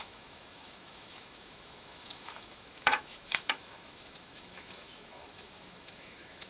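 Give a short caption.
Scissors cutting through knit sweater fabric.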